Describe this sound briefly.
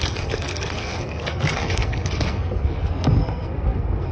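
Clear plastic wrap and packing tape being peeled and pulled off a small cardboard box, crinkling and crackling with many short, sharp clicks.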